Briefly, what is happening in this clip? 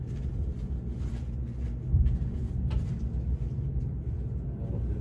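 Distant airshow noise muffled by the control tower's windows: a low steady rumble.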